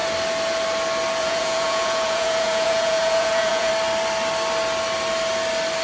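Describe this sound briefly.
Robot vacuum cleaner running.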